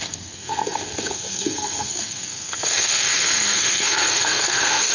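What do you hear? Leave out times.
Raw chicken pieces sizzling in a hot metal pot.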